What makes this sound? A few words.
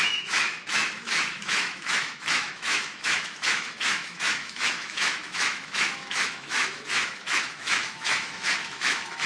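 audience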